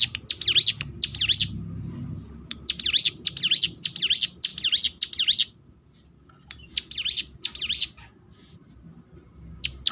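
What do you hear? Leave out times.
Hill prinia (ciblek gunung) singing.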